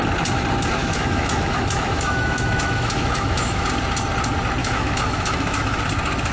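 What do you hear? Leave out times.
A CC 201 diesel-electric locomotive's engine running at low power while the locomotive shunts slowly: a steady rumble that slowly fades.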